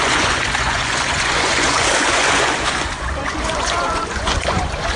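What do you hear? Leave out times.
Small lake waves washing against the shore.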